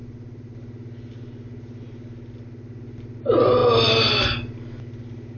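A steady low hum, with a short voiced sound from a person about three seconds in, lasting about a second.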